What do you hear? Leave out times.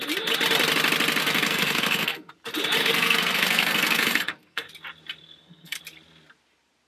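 Industrial sewing machine topstitching through fabric.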